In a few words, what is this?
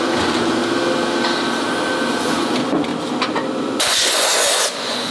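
air blow gun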